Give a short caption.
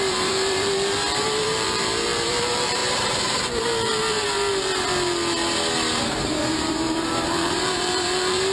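Stock car's V8 racing engine heard from inside the cockpit, running hard around a short oval.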